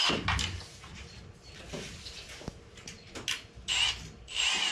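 Hand work on a wooden boat deck: irregular scraping and rubbing of wood and tools, in several short rasping bursts, the longest near the end.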